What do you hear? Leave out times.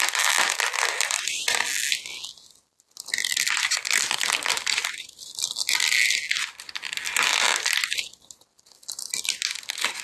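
Balls of clay being squeezed and cracked between the fingers: dry crackling and crunching in bursts.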